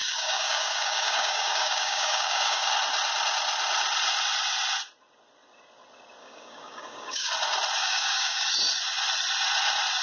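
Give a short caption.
Steel knife blade, made from an old chisel plow, being ground on a running 4 x 36-inch belt sander: a hiss of metal on the abrasive belt. First come several short, broken passes.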